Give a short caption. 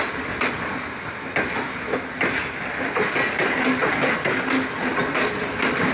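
Passenger coaches of a shunting train rolling slowly past at close range, wheels clicking and knocking over the rail joints at an uneven pace under a faint steady hum.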